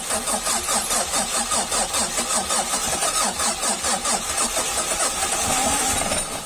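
Starter motor cranking a cold Mazda 626 four-cylinder engine in an even rhythm of about four to five beats a second without it catching, then stopping near the end. The engine is flooded after repeated attempts in −28 °C frost.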